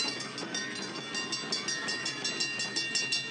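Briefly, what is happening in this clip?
Awa odori festival band playing: a metal kane gong clanging in a fast, steady beat with drums, and ringing high notes held over it.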